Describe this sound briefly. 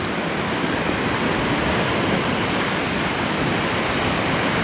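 Steady wash of sea surf breaking against the rocks, with wind on the microphone.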